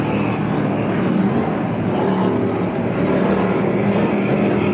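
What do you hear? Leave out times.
Offshore racing powerboat engines running at high speed: a loud, steady drone.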